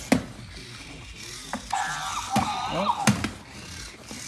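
Robot toy monkey's gear motors whirring and ratcheting as it walks, with a few sharp clicks.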